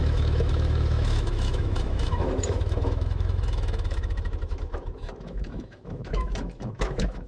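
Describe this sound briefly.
Massey Ferguson 35 tractor engine running steadily.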